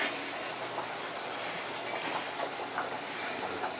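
A knock as a flat iron tawa is set on the gas stove, then a steady hiss of cooking on the lit stove for the rest of the moment.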